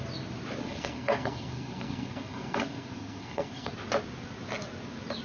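Plastic spoon clicking and tapping against a small plastic cup while stirring a thick glue and shaving cream slime mix: a scattering of short sharp clicks at uneven intervals, the loudest about a second in.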